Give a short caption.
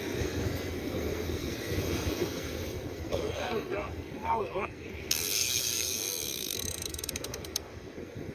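Wind buffeting the microphone over surf breaking on a rocky shore, with faint voices now and then.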